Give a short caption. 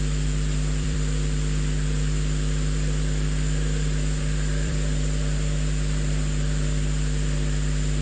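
Steady, unchanging hum made of several fixed low tones, over a constant hiss with a thin high whine; electrical or mechanical noise with no change over time.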